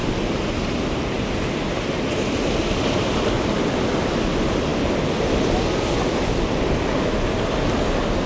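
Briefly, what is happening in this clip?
Rough surf breaking and churning in a choppy inlet, with wind buffeting the microphone: a steady rushing noise.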